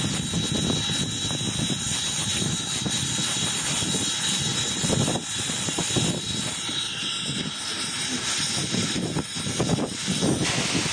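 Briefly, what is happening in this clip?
Steam locomotive S.P.&S. 700's chime whistle held in one long blast of several tones at once.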